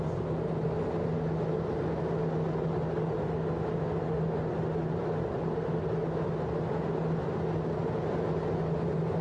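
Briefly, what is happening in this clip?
Steady mechanical hum and rumble, holding one pitch throughout, over rough noise.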